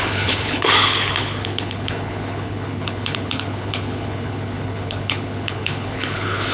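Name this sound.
breathing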